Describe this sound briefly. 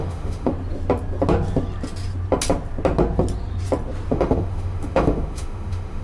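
Irregular light clicks and taps of hands handling a plastic quadcopter frame and its wiring while fitting the flight controller onto the centre plate, over a steady low hum.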